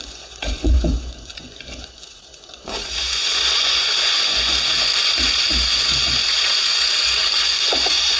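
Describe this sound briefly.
Frozen pork belly slices sizzling in a hot waffle maker.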